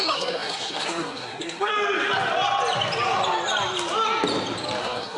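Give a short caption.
Floorball play in a sports hall: frequent sharp clacks of sticks striking the plastic ball and the floor, under players and spectators calling out, echoing in the hall.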